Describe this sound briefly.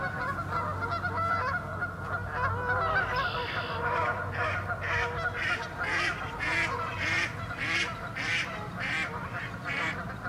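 A flock of geese honking, many calls overlapping.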